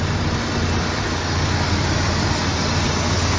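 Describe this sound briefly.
Nissan Tiida's petrol engine idling steadily, a low even hum.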